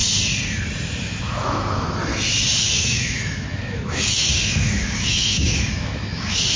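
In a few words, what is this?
human breath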